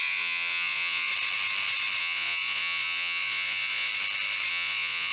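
Tefal MasterChop electric mini chopper motor starting with a quick rise in pitch, then running as a loud, steady whine while its blade purees frozen banana and strawberries with milk.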